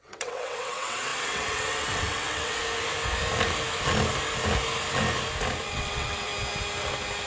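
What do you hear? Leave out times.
Electric mixer beating a yogurt batter in a glass bowl.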